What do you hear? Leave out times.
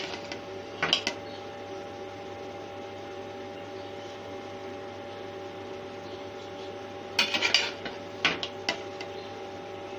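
Metal serving spoon clinking and scraping against the plate and pot while cooked rice is dished out, in a few brief clusters.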